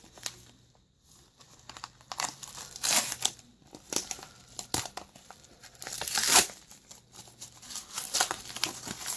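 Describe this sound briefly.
Paper packing material being crumpled and torn open by hand.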